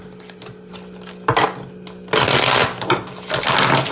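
Tarot cards being shuffled and handled: a few short rustling bursts, the longest about two and a half seconds in, over a faint steady hum.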